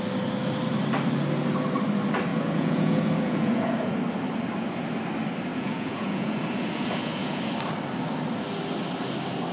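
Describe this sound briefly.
Suburban bus driving along, heard from inside the passenger cabin: steady engine and road noise.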